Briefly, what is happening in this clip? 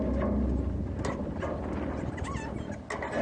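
Rapid, steady mechanical clicking over a low hum, typical of a sailboat winch's pawls as it is cranked to hoist a person up the mast on a halyard.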